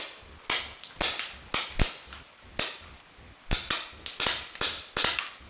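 Paintball markers firing: an irregular string of sharp pops, about fifteen in all, with a short lull near the middle.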